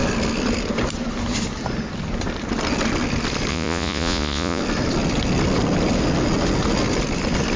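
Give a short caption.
Mountain bike riding fast down a dirt trail, heard from a chest-mounted camera: a steady rush of wind on the microphone and tyres rolling over dirt, with scattered knocks and rattles from bumps.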